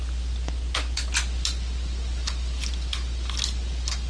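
Computer keys clicking lightly and irregularly, about a dozen taps, over a faint steady low hum.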